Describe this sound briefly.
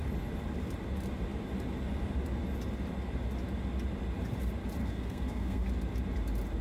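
Vehicle driving slowly on a dirt road, heard from inside the cabin: a steady low rumble of engine and tyres on the gravel, with a few faint ticks.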